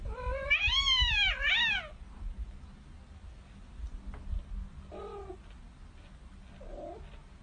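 Kitten meowing: a loud, drawn-out meow that rises and falls, with a shorter one straight after. A couple of fainter meows follow later.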